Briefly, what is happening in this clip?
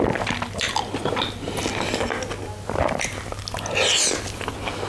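Close-up mouth sounds of chewing a steamed chicken momo, picked up on a clip-on microphone: irregular wet smacks and clicks.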